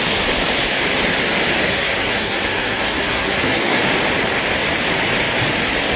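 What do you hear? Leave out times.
Small waves washing onto a sandy beach: a steady, even hiss of surf.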